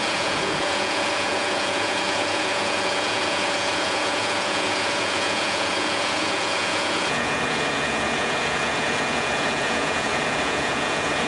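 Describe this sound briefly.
Steady drone of running factory machinery, with several constant tones that shift abruptly a few times.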